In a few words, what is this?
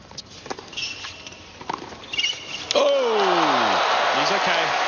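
tennis match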